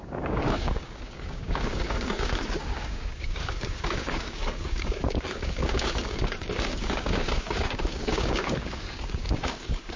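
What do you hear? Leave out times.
Wind rushing over the helmet-camera microphone, with the rattle and knocking of a Knolly mountain bike descending a rough dirt-and-rock trail at speed: tyres on loose gravel, and chain and parts clattering over bumps.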